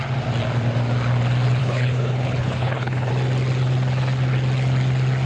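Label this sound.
aircraft engine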